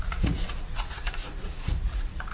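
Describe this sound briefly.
Hands wrapping elastic bands around hardboard supports on a small mould: faint rustling and small clicks, with a few soft knocks.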